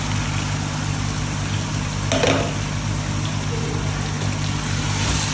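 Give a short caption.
Fish pieces sizzling in hot masala gravy in a steel pot as a wooden spoon stirs them in.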